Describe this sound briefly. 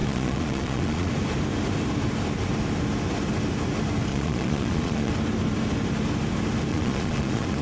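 Steady road and engine noise inside a moving car's cabin: tyre rumble and engine drone at a constant level.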